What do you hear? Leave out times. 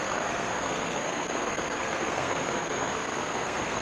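Steady wash of ocean surf breaking on the beach, with a constant thin high tone running over it.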